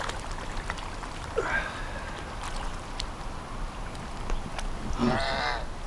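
Ducks calling twice, a short nasal call and then a longer, louder one near the end, over steady background noise.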